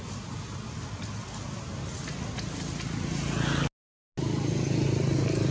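A motor vehicle engine running nearby, growing louder, then a brief gap of silence about four seconds in, after which a steady low engine hum continues.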